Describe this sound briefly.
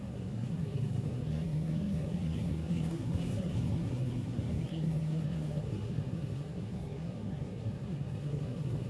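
Bus engine running and road noise, heard from inside the passenger cabin.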